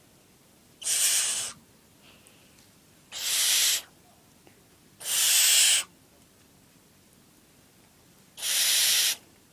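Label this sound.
barn owl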